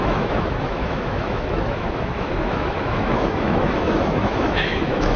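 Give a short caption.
Wind on the microphone of a handlebar-mounted action camera on a moving bicycle, over a steady rumble from the tyres and the road. The noise stays at an even level throughout.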